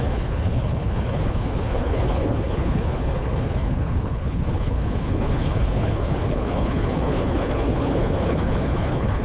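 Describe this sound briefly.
Motorcycle riding along at a steady speed, its engine running steadily under heavy wind rumble on the microphone.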